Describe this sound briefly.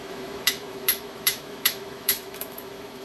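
A hammerstone striking the edge of a stone biface in flintknapping: sharp, light clicking strikes in short quick runs.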